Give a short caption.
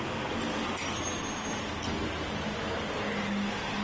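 Busy city street ambience.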